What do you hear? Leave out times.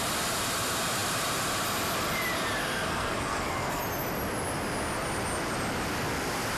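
Model turbine jet engine and rushing air in flight, picked up by a camera mounted on the aircraft: a loud, steady roar.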